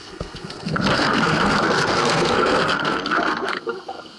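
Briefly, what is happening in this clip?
Scuba regulator exhalation heard underwater.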